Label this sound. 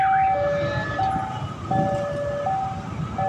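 level crossing alarm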